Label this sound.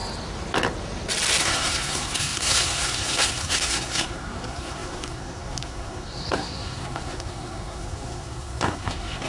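clicks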